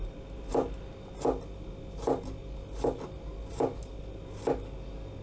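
Kitchen knife slicing garlic cloves on a plastic cutting board: sharp knocks of the blade against the board at an even pace, a little under one a second, seven strokes, the last about a second before the end.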